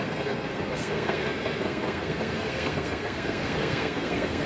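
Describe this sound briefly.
Mixed freight train of tank cars, lumber flatcars and boxcars rolling past close by: steady rumble of steel wheels on the rails, with no let-up.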